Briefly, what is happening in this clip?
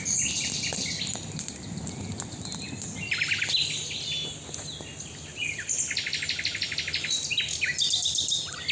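Wild songbirds singing and calling, a busy run of short chirps and trills coming and going.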